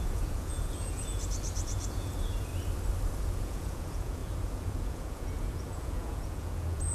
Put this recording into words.
Sunday afternoon, ideling in the sun, on a pile of wood, at the nothern most edge of the city, listening to the ambience, (Sony PCM D50, DPA4060)